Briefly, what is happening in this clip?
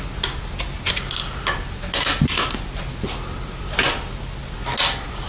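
Scattered metallic clicks, clinks and knocks of a metal drill jig and its hardware being handled and fitted on an aluminum LS engine block.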